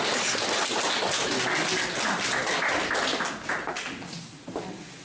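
Audience applauding, a dense patter of hand claps that fades out about four seconds in, with voices mixed in.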